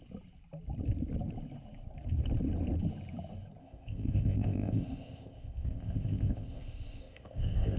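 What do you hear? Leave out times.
Scuba diver breathing underwater through a regulator.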